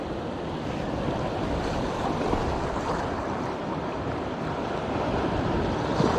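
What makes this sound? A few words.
waves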